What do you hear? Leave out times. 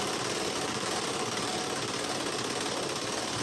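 Impact wrench hammering as it drives a BeadBuster bead breaker's screw down to push an ATV tire's bead off the rim: a short burst.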